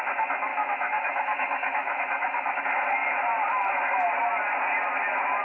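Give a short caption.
Yaesu FT-847 transceiver's speaker receiving single-sideband from the LUSEX LO-87 satellite's linear transponder: a steady, narrow-band hiss, which is the noisy transponder, with a weak, distorted SSB voice from the other station coming through it.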